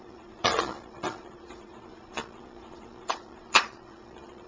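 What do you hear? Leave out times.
Cookware clattering: a lid set on a frying pan and a spatula and plate knocked about, heard as a handful of separate sharp knocks.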